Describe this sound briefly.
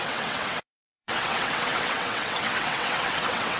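Steady, heavy rain falling and pattering on grass and ground.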